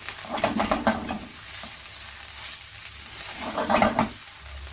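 Pork fried rice sizzling in a hot pan, with two short bouts of a utensil stirring and scraping through the rice, the first about half a second in and the second about four seconds in.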